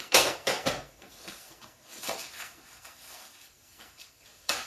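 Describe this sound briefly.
Knocks and clatter of objects handled on an office desk.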